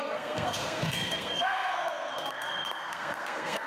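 Fencing scoring machine tone, a steady high beep held for about two seconds from about a second in, signalling a registered touch. Voices, a shout at the start, and footwork thumps on the piste sound around it.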